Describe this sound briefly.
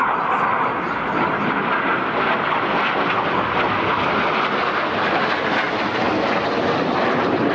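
BAE Hawk T1 jet flying low overhead.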